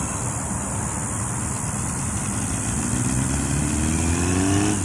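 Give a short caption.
Yamaha XJ700 bobber's inline-four engine approaching and accelerating through the gears.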